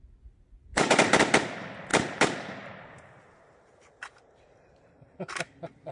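Fast string of 300 Blackout shots from a 7.5-inch AR-15 pistol with a Fostech Echo binary trigger in binary mode: a rapid burst of about six shots about half a second in, then two more, with the echo trailing off. A few quieter clicks follow near the end.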